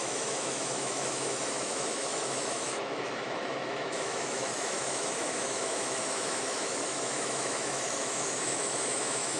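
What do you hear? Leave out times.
Airbrush hissing steadily as it sprays a flat clear lacquer top coat, together with the steady rush of a spray booth's extractor fan.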